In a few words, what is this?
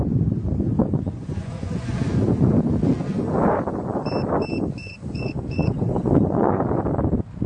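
battery alarm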